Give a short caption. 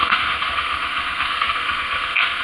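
Honda CRF dirt bike's single-cylinder four-stroke engine running faintly at low revs.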